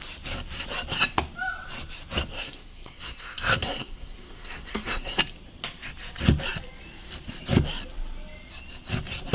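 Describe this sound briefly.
Cleaver cutting pork belly into small chunks on a thick wooden chopping block.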